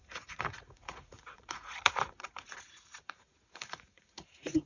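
Photocards being handled and slid into the clear plastic pockets of a binder page: faint crinkling of the plastic sleeves with scattered short scrapes and taps, a slightly louder pair of taps near the end.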